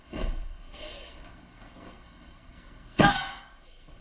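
Taekwondo kicks and strikes: a soft thud of a foot landing on the foam mat about half a second in, a swishing rustle of the uniform, then a loud sharp snap a little after three seconds as a technique is thrown.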